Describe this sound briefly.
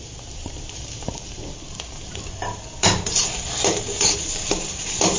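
A spatula stirring and pressing spiced potato stuffing in a metal kadhai over a faint frying sizzle.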